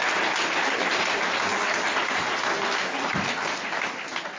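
Audience applauding, the clapping thinning and fading away near the end.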